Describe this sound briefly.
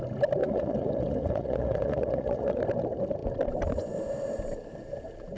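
A scuba diver breathing underwater, heard through the camera.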